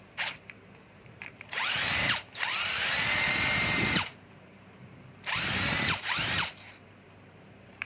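Cordless drill/driver motor test-run on the trigger three times: a short spin-up, a longer run of about a second and a half that settles at a steady high whine, then another short burst. Each run winds up in pitch and stops abruptly. A couple of faint clicks from handling the tool come before the first run.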